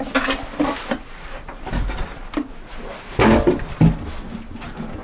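Knocking and handling sounds of something like a cupboard or hatch being moved: light clicks, then a sharp knock about three seconds in and a smaller one just after.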